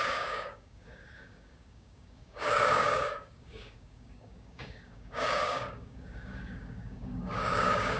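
A woman breathing hard while exercising: four sharp breaths about every two and a half seconds, one with each alternating twist of the criss-cross, the breathing of effort.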